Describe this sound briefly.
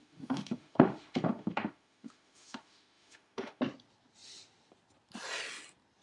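A cat scuffling and rolling on a hardwood floor while a hand rubs and plays with it: scattered knocks, taps and fur rustles.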